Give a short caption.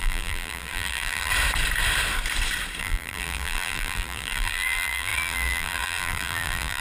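Skis hissing and scraping over packed snow during a downhill run, with wind rumbling on the camera's microphone and a few sharp clicks.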